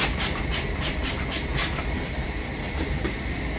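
Trigger spray bottle pumped rapidly, each pull a short hiss of foaming cleaner, about four a second, stopping about halfway through.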